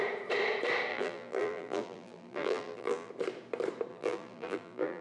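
Chef's knife chopping fresh cranberries on a wooden cutting board set on a metal sheet pan: quick, uneven knocks, about three a second, each with a short ring.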